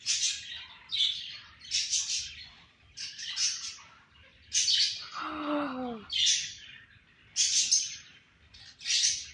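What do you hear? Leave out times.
Pet lovebirds chirping.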